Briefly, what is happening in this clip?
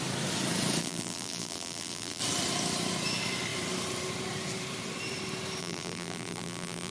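A motor vehicle passing by.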